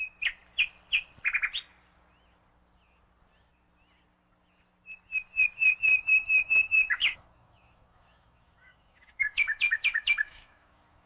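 A bird calling in three short phrases of quick repeated chirps, each phrase a second or two long, with pauses of a few seconds between them.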